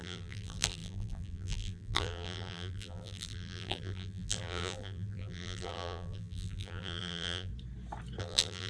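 A person chewing and crunching on an Oreo ice cream cone, with irregular soft crunches and clicks of biting.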